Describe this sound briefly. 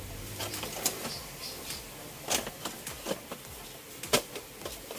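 Hands handling and pressing down the plastic back cover of an LED TV: scattered sharp plastic clicks and knocks.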